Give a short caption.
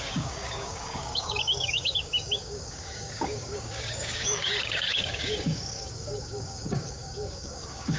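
European robin singing: short, high, thin twittering phrases with pauses between them.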